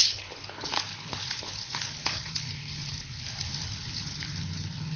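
A dried sabudana (sago) papad deep-frying in hot oil in a kadhai: a sharp burst of sizzling as it goes in just after the start, then continuous crackling sizzle.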